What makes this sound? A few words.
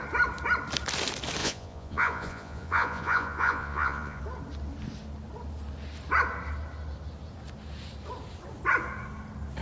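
dog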